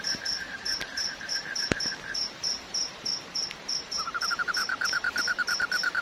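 Insects chirping: a high chirp repeating evenly about four times a second, with a lower pulsing trill that drops out for a couple of seconds midway and then resumes. There is one faint click.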